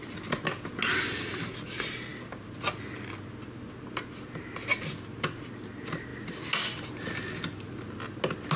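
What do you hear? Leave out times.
Hard plastic parts of a Miele vacuum cleaner's top cover clicking and knocking as they are handled, prised apart and pushed back into place by hand. Sharp, irregular clicks spread throughout, a few louder snaps among them.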